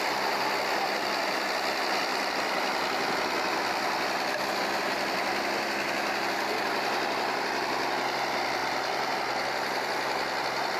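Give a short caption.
Large four-wheel-drive tractor's diesel engine running steadily under load as it tows a fishing boat across sand by a chain.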